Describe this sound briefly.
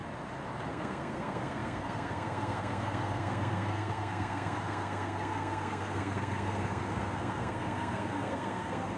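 Diesel shunting locomotive Austins No. 1 running at low speed as it hauls coaches past.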